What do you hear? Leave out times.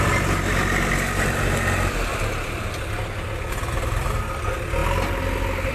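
Diesel engines of a JCB backhoe loader and a tractor running under load as the loader's front bucket pushes an overloaded, paddy-laden tractor trailer.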